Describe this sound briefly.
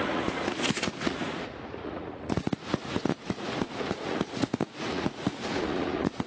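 Daytime fireworks barrage.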